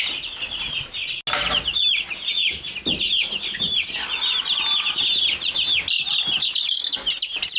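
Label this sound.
chicks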